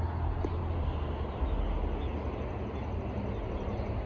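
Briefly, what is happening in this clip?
A sand wedge strikes a golf ball on a chip shot.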